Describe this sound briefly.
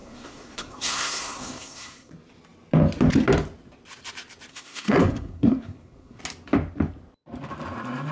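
Kitchen work sounds: a plastic bag crinkling and knocks.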